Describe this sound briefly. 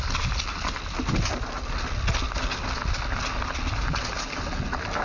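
Canyon Neuron full-suspension mountain bike riding down a dry, leaf-covered dirt trail: tyres rolling over leaves and dirt, with frequent clicks and rattles from the bike. Steady wind rumble on the microphone underneath.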